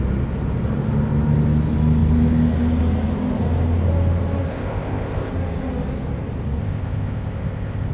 Rue el Oraibi Jilali, Casablanca, Morocco - Hôtel les Saisons - Chambre 610
Bruits de la rue, saisi du 6ème étage. Enregistreur en équilibre sur le balcon.
28 March 2018, 22:30